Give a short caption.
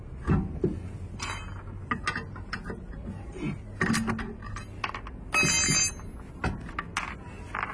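Metal wheel wrench and steel wheel bolts clinking as the bolts of a BMW E39's rear wheel are loosened and taken out: scattered light clicks.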